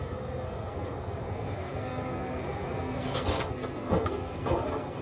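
Large Sumitomo crawler excavator's diesel engine running steadily under working load, with a faint steady hum, and a few knocks and clatters of rock from about three seconds in.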